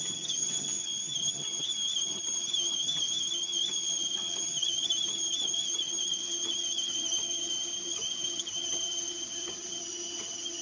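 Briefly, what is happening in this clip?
Norfolk & Western 611 J Class 4-8-4 steam locomotive standing under steam, giving off a steady, high-pitched, slightly wavering whistling whine that slowly sinks in pitch. A low steady hum runs beneath it.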